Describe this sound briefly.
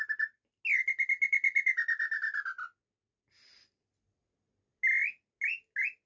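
Handmade wooden tinamou call (pio) blown by mouth, its sound freshly reset after it had stopped sounding. It gives spaced whistled notes that speed up into a fast run falling in pitch.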